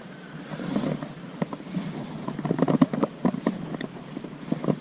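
Spinning rod and reel being worked while a hooked fish is played, giving irregular light clicks and knocks several times a second.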